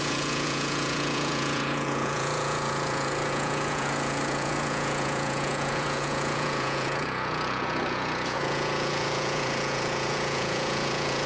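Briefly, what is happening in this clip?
Predator 212cc single-cylinder gas engine of a pressure washer running steadily under load, with the high-pressure water jet from the wand hissing over it. The engine runs as a sound machine again now that the old gas has been cleaned out of its carburetor bowl.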